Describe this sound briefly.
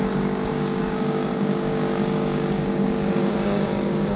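Engine of a radio-controlled Seagull Models Nieuport 28 biplane running at a steady, unchanging throttle as the plane flies a pass.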